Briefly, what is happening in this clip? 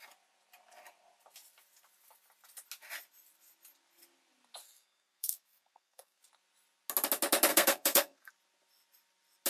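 Cast-iron vise and its gear-driven drill attachment being worked by hand.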